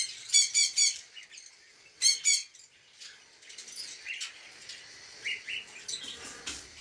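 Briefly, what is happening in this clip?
Pet parrots chirping shrilly in short series of quick, repeated high notes, with pauses between calls.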